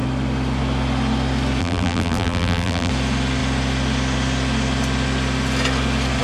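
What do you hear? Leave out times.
Kubota LX2610 compact tractor's three-cylinder diesel engine running steadily at working revs.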